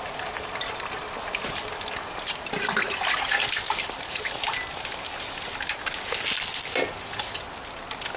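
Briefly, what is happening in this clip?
Water dripping and trickling from an AquaPail gravity-fed purification bucket into a clear container below, an irregular patter with a few sharp clicks.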